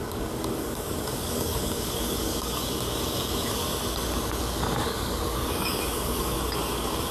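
Baking soda fizzing in a glass of lemon juice and crushed Tums: a steady hiss with scattered small pops as the acid-base reaction gives off carbon dioxide and the foam rises.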